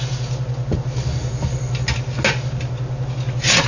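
A stainless-steel pot and its locking strainer lid being handled, with faint rubbing and one sharp metal click about two and a half seconds in, over a steady low hum.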